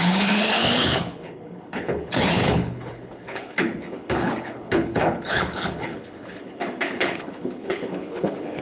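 Cordless drill/driver driving screws into the oven's sheet-metal top flange: the motor whines up in pitch for about a second at the start, then runs again in a short burst about two and a half seconds in. Clicks and light metal knocks follow as screws and the panel are handled.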